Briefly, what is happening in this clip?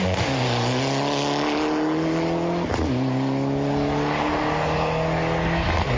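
Mitsubishi Lancer Evolution rally car's turbocharged four-cylinder engine at full throttle.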